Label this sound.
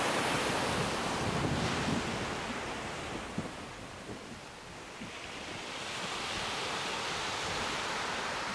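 ocean waves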